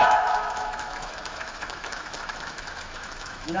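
Applause and crowd noise from a street audience, an even clatter of clapping after an amplified voice breaks off about half a second in. A man's voice starts again over the loudspeaker right at the end.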